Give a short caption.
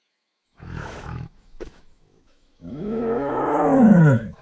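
Tiger roaring several times.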